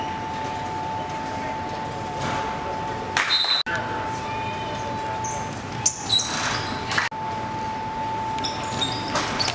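Basketball gym ambience: spectators' chatter with a steady hum. From about three and a half seconds in, a few brief high squeaks, typical of sneakers on the court, and sharp knocks.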